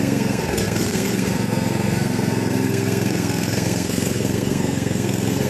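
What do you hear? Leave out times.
Gravely 8163B garden tractor's engine running steadily under working load, close by.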